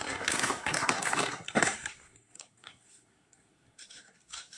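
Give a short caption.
Beaded wire flower stems handled and pushed into a plastic pot: irregular bursts of rustling, scraping and clicking handling noise.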